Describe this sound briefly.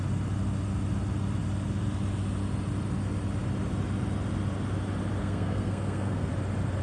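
Light aircraft engine and propeller droning steadily, heard from inside the cockpit.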